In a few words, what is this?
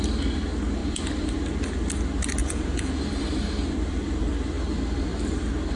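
repair clamps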